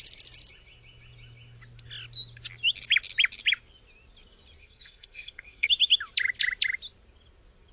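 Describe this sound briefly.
Common nightingale singing: phrases of rapid repeated notes and trills in bursts with short pauses between.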